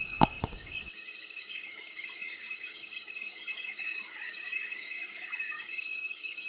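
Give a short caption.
Sawmill band saw running with a steady high whine.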